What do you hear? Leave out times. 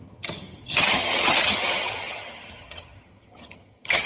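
Hand ratchet wrench clicking in four short bursts as the lug nuts on a Jeep Wrangler's front wheel are tightened.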